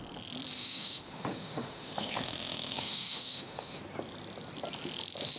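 A cicada singing in three high buzzing phrases, each about a second long, with short pauses between them.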